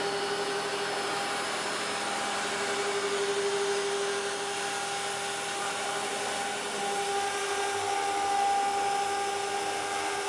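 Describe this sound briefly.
CNC stone engraving router's spindle running with a steady high whine while its small bit carves letters into a stone slab.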